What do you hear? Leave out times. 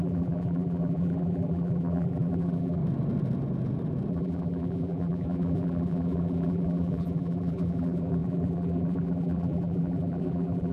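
Steady low drone inside a jet airliner's cabin in cruise flight: engine and airflow noise heard from a window seat.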